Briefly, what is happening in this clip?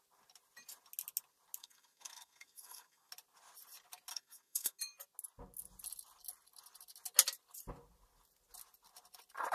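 Metal parts of a sharpening jig being handled and fitted by hand: steel plates, brackets, threaded rods and nuts clinking, scraping and clicking against each other in short, irregular bursts, with a few heavier knocks later on.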